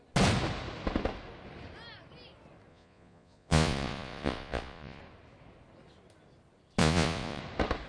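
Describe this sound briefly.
Aerial fireworks shells bursting during a fireworks display finale.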